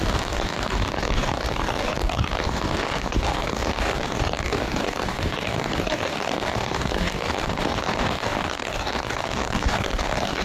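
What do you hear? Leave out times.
Rain falling on an umbrella canopy held just over the microphone: a dense, steady crackle of drops striking the taut fabric.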